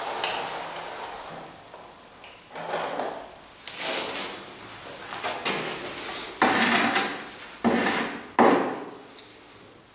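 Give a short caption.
Hand trowel scraping and smoothing wet gypsum plaster on a window-reveal corner, in long rasping strokes.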